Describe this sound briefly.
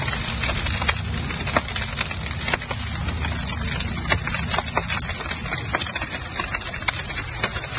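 Large fire of burning tyres crackling.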